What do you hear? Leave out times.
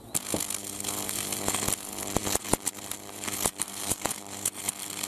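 Portazap 4400 high-voltage wasp zapper arcing through a paper wasp nest: a steady electrical hum under dense, irregular crackling and snapping of sparks as the nest burns.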